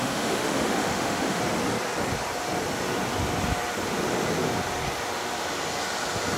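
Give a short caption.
Lionel O gauge model trains running on three-rail track.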